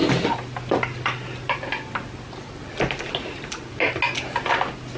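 Table knives clicking and tapping against plates and a butter dispenser as sticks of butter are cut, in irregular short clinks over a faint steady low hum.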